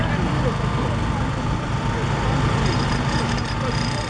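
An engine running steadily at a constant speed, most plausibly the power unit driving the hydraulic rescue tools on the hoses.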